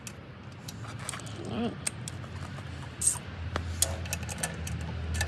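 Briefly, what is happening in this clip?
Irregular light metallic clicks and clinks of hand tools against engine parts in a van's engine bay.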